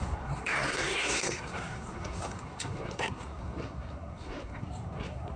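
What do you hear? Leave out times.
Biting into a whole ripe mango through its skin and chewing the juicy flesh.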